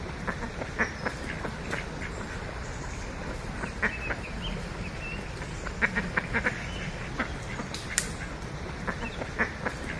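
Ducks quacking in short, scattered calls, several in quick succession around the middle.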